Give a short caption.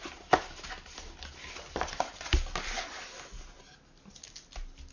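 Cellophane shrink wrap crinkling and tearing as it is stripped off a box of trading cards.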